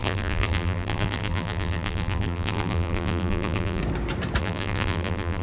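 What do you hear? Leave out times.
Pigeons flapping their wings.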